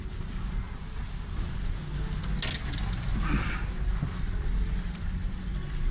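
Off-road vehicle driving over a rough, muddy forest track, heard from inside the cabin: a steady low engine and drivetrain rumble. A sharp knock comes about two and a half seconds in, with a short burst of noise just after.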